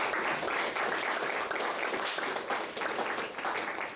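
Audience applauding: many people clapping at once, starting suddenly and carrying on steadily.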